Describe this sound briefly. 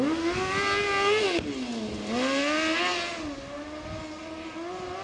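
Kartcross buggy's Suzuki GSX-R four-cylinder motorcycle engine at full racing revs on a gravel track.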